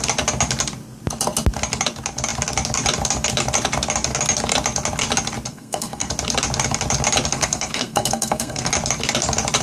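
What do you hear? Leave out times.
Fast continuous typing on a Leopold FC660C keyboard with Topre electrostatic capacitive switches and grey keycaps: a dense stream of key strokes.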